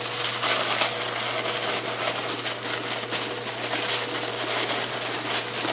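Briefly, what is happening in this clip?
Rustling and crinkling of a nonwoven spice bag full of bay leaves and dried chilies, handled in latex-gloved hands and set into a stainless steel pot.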